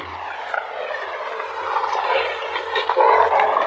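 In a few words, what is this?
tiger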